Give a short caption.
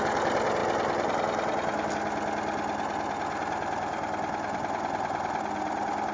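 Citroën 2CV's air-cooled flat-twin engine idling steadily. The idle is a little unstable because the engine is still cold after a fresh carburettor idle-mixture adjustment.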